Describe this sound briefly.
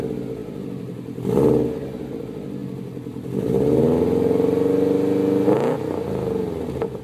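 2005 Subaru WRX's turbocharged 2.0-litre flat-four, with a VF34 turbo and a TurboXS turbo-back exhaust, idling and being revved.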